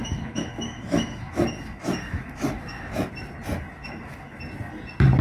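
Fabric shears snipping through white cotton cloth, about two snips a second, each with a short metallic click and squeak from the blades. A louder knock comes near the end.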